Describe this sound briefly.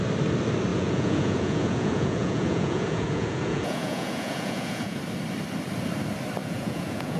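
Continuous roar of large shorebreak waves breaking and washing up the beach.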